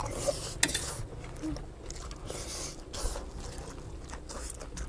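Two people eating fried rice fast with metal spoons: chewing and mouth noises, with spoons scraping and clinking on metal trays, one sharp clink a little under a second in.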